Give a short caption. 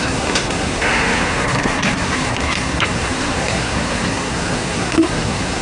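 Small scattered clicks and rustling from gloved hands working at the screws of a VW Golf IV's plastic wheel-arch liner.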